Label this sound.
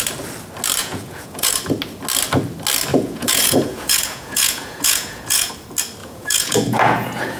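ratchet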